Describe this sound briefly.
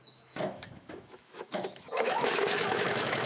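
A few knocks on stone.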